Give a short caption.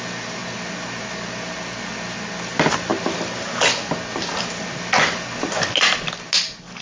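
Slime being squeezed and kneaded by hand: short, wet squelches and pops.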